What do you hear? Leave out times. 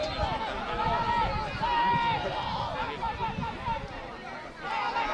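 Voices shouting around a football pitch.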